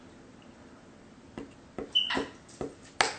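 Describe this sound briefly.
A hammer and a screwdriver handled by a capuchin monkey, clacking against each other and the tabletop.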